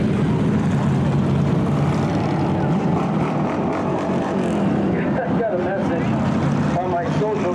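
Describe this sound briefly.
Dirt-track hobby stock race cars' engines running steadily as one car passes close and a line of cars rolls by.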